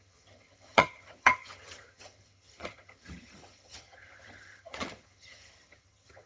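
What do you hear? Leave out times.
Irregular sharp knocks and clacks of wood and bamboo, about a dozen spread unevenly.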